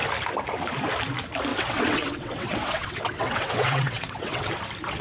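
Water trickling and splashing in shallow standing floodwater, with many small irregular splashes.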